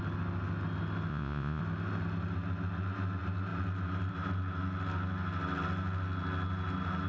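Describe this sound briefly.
Multicopter's electric motors and propellers running, heard up close from its onboard camera: a loud, steady hum with a high whine above it.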